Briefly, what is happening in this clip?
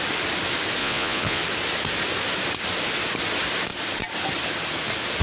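Hatchet chopping kindling on a tree stump to prepare a campfire.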